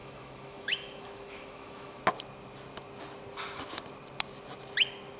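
European goldfinch giving two short, steeply rising call notes a few seconds apart. Between them come a few sharp taps and light scratches of the bird on the hard counter.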